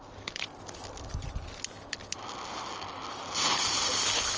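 A few sharp clicks, then a 'Stars and Cards' children's firework fountain (category F1) fizzing to life: a faint hiss begins a little past halfway and swells to a loud, steady hiss as the fountain starts spraying sparks near the end.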